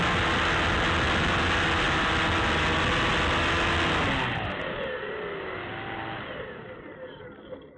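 Quadcopter's electric motors and propellers, picked up by its onboard camera: a loud, dense buzz. About four and a half seconds in it drops sharply, and the motor whine slides up and down as it fades, the motors winding down as the quad falls toward the ground.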